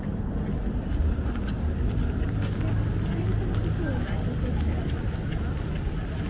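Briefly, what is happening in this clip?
City-street ambience on a wet road: a steady low rumble of traffic, with passers-by talking faintly.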